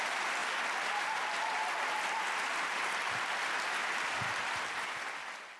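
Large audience clapping steadily, stopping suddenly near the end.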